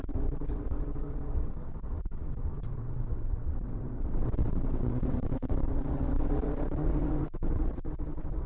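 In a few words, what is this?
car engine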